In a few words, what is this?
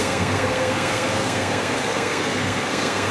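electric fan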